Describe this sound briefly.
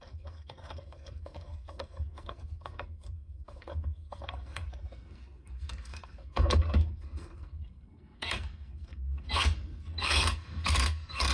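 Small metal clicks and rattles as the washer and nut are fitted by hand.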